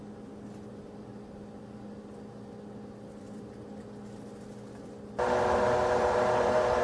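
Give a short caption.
Steady low mechanical hum made of several constant tones, with a few faint clicks.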